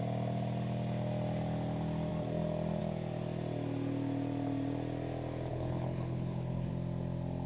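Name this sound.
car engine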